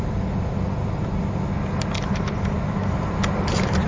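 A car's engine idling, a steady low hum heard from inside the cabin, with a few sharp clicks in the second half.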